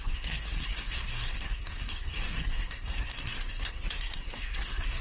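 Hoofbeats of a harness-racing horse clip-clopping on the track while it pulls a training cart, heard as a run of sharp clicks over a steady low rumble of wind and cart movement.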